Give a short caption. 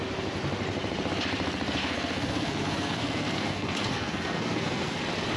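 Small motorcycle engine running at low speed, a rapid, even putter.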